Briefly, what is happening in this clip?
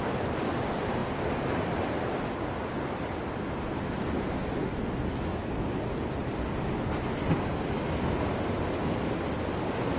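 Ocean surf breaking on a sandy beach: a continuous rushing that swells and eases with each set of waves.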